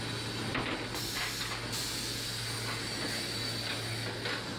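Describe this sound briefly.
Film-faced plywood DD saw line running: a steady electric motor hum under a noise, with scattered sharp knocks and clacks, some in quick clusters of two or three.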